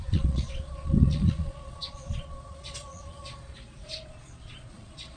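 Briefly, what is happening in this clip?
Eurasian tree sparrows chirping.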